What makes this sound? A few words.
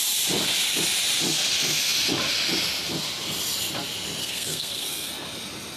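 steam locomotive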